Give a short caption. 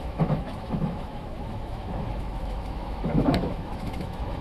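Nankai airport express electric train running between stations, heard from inside the car: a steady low rumble with irregular knocks from the wheels on the rails.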